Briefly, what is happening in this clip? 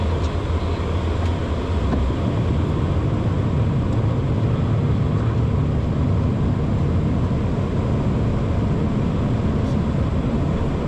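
Steady in-flight cockpit noise of a HondaJet on approach: rushing airflow and the hum of its GE Honda HF120 turbofan engines, with a thin steady tone.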